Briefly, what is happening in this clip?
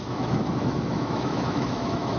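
CC201 diesel-electric locomotive running close by as the train rolls past, a steady engine noise.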